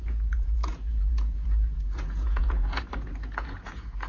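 Irregular light clicks and taps of hands handling a plastic washing-machine controller display panel and its ribbon cable, over a low rumble.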